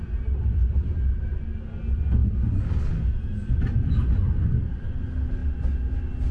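Bombardier M5000 light-rail tram running along the track, heard from inside the car: a steady low rumble of wheels on rail with a faint steady motor whine, and a few light clicks and rattles about halfway.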